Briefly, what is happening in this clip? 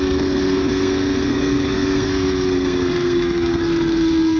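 Yamaha R6 inline-four sportbike engine heard onboard, over wind noise. The revs fall as the rider slows into a corner.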